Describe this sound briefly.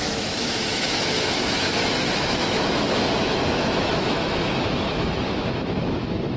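Airbus A380 jet airliner on landing approach passing low overhead, its four turbofan engines making a loud, steady jet rumble. Whining engine tones slide down in pitch as it nears.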